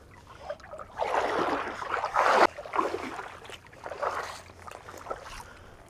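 Shallow surf washing in, several swells of water noise, the biggest about a second in that cuts off sharply, then smaller washes.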